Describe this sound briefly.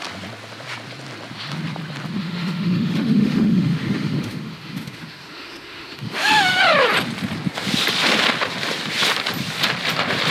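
Nylon tent fabric rustling and flapping as the door of a Hilleberg Rogen tent is handled and opened, over steady wind rumble.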